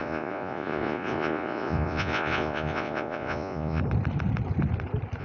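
Mountain bike rolling over a dry dirt trail: tyres crunching on loose ground, with a run of sharp ticks and rattles from the bike about four to six times a second. A low rumble of wind on the microphone comes in about one and a half seconds in.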